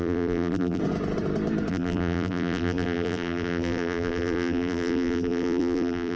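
1981 Suzuki RM465's 465 cc two-stroke single-cylinder engine running under the rider on a dirt trail, its note breaking up about half a second in and then rising and falling as the throttle is worked. The owner says the engine is getting a bit rattly and due a top-end rebuild.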